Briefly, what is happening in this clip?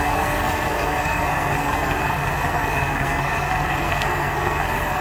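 Massey Ferguson MF 385 tractor's 85 hp four-cylinder diesel engine running steadily under load while pulling an offset disc harrow through the soil.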